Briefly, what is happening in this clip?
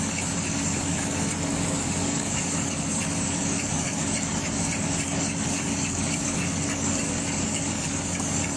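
Mobile rail flash butt welding machine running with a steady, unbroken machine drone and a constant low hum.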